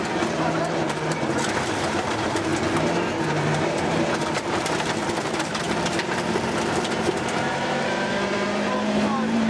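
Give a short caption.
Rally car engine running hard under load, heard from inside the cabin, its pitch stepping up and down with the gear changes, over steady gravel road noise with many sharp ticks of stones striking the car's underside.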